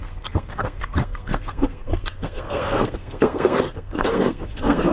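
Close-miked wet chewing and biting of soft, fatty braised pork mesentery (cockscomb oil), made up of many quick mouth clicks and smacks. Louder, wetter stretches come about two and a half seconds in and again near the end.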